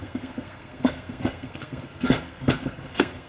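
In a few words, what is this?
spatula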